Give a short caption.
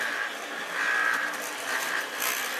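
HO scale model freight train rolling past close by, its wheels clattering and clicking over the track.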